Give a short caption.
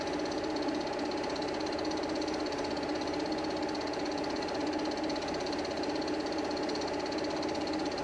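Vertical milling machine running steadily with a fly cutter taking a light skim cut across a part held in a vise: a steady motor and spindle hum.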